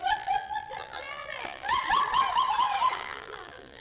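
Laughter close to the microphone, in two bouts: a short one at the start and a longer one about two seconds in, each a quick run of 'ha' pulses.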